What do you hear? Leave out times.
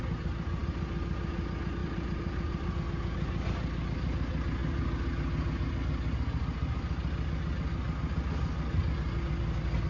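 The diesel engine of a 2017 JCB 3CX backhoe loader idling steadily.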